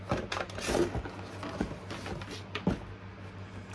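Cardboard speaker packaging being handled and moved, with a few light knocks and rustles; the sharpest knock comes about three seconds in.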